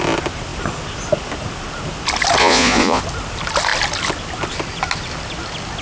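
A hooked fish splashing and thrashing at the water surface beside a small boat, in two bursts, the stronger about two seconds in and a shorter one about a second later.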